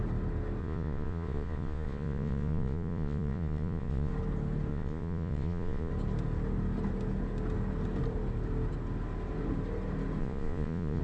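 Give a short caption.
Polaris RZR side-by-side's engine running steadily while driving a rough dirt trail.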